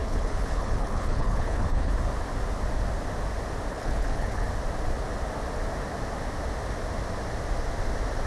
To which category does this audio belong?
Soundscapes > Nature